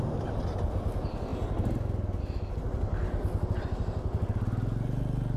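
Royal Enfield Meteor 350's single-cylinder engine running as the motorcycle cruises along the road; the engine note picks up slightly near the end.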